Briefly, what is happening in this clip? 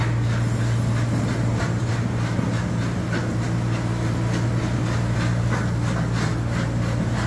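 Jaw crusher running, its motor giving a steady low hum while chunks of hardrock ore crack and rattle between the jaws in many quick, irregular clicks and knocks.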